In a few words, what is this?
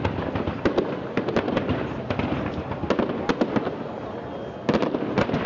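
fireworks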